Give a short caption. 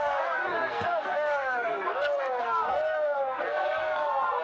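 Crowd of spectators around a basketball court talking and calling out over one another, with scattered short knocks of a basketball being dribbled on the court.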